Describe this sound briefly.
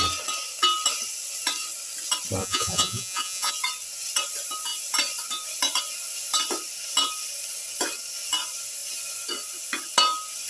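Sliced onions sautéing in ghee in a steel pan, sizzling steadily.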